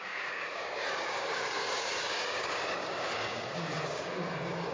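Turbine engine of a large RC model F-104 Starfighter jet flying past: a jet roar with a faint high whine that swells to its loudest about two seconds in, then eases a little as it moves away.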